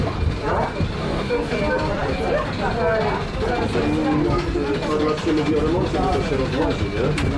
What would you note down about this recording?
entrance room to the cafe on the top of the mountain. a few tourists talking. wind penetrating through chinks in the wooden walls. coin pressing machine clatter. (sony d50)